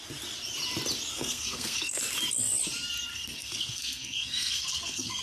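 Baby songbirds chirping in many short high calls, with rustling and knocking as woven bamboo baskets and a cardboard box are handled.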